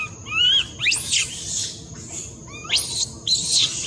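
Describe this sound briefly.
Baby macaque screaming and crying over and over: runs of short, arched, chirp-like cries alternate with harsher, noisier screams. These are an infant's distress calls for its mother.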